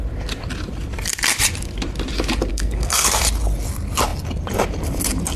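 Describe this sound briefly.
Close-up crunching of a crisp fried papad: a few loud, crackly bites and crunches.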